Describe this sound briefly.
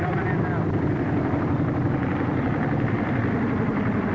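Medevac helicopter running steadily in flight, its engine and rotor making a loud, even drone as it comes in low to a landing zone.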